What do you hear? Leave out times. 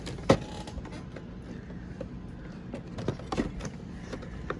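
Cardboard backing of a toy blister pack being torn and picked at by hand, with the plastic blister rattling: irregular scraping, rustling and crackling with scattered sharp clicks.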